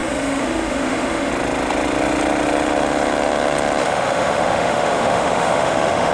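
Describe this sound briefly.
Honda HS970 TS tracked snowblower's single-cylinder petrol engine running steadily under load while the machine clears and throws snow, its pitch shifting slightly now and then.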